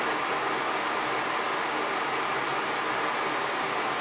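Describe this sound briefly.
Steady background hiss with a faint hum, unchanging.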